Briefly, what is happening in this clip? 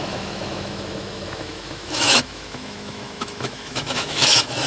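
Steady noise of building workers' machinery.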